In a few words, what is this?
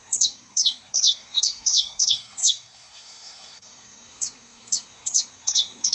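saffron finch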